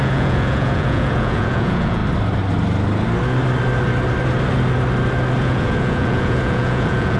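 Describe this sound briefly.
1979 Scorpion Whip TKX 440 snowmobile's Cuyuna two-stroke twin running under way.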